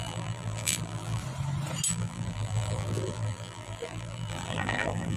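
A few sharp metal clinks from a spanner working the bolts of a Bajaj Pulsar 150's clutch cover, over a low engine hum that swells and eases.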